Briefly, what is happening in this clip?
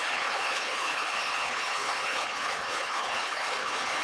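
Electric hand mixer running steadily at speed, its twin beaters whisking eggs into creamed margarine and sugar in a glass bowl.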